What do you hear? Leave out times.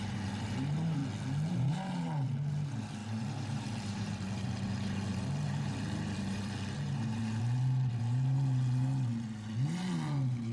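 Lamborghini Aventador SVJ's V12 engine idling with a steady drone, blipped several times in short rising-and-falling revs.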